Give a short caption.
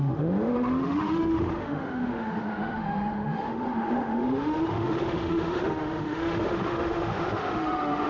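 Drift cars sliding sideways with tyres squealing, their engines held at high revs, the pitch dipping and climbing again over and over as the throttle is worked through the drift.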